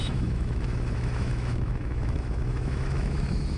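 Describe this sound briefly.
Honda Click 125i scooter's single-cylinder engine and belt drive running at road speed, with wind noise.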